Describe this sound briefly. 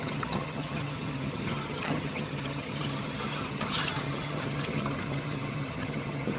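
Off-road 4x4 engines idling, a steady low hum under faint background voices.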